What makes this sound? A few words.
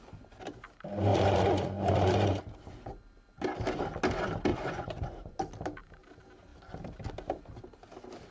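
sewing machine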